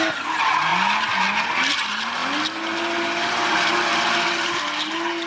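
Sports car engine revving hard, its pitch climbing in several short rises before holding steady, with tyres screeching over it; the sound fades away near the end.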